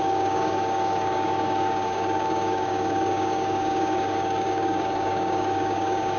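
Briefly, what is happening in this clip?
Home-movie film projector running steadily: an even mechanical whir with a constant high whine and a low hum.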